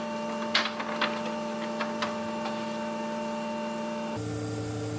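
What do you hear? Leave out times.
Automatic pallet nailing machine.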